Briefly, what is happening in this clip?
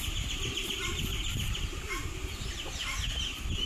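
Poultry clucking and chirping softly and repeatedly while foraging, with two longer rapid trilling calls and a low rumble underneath.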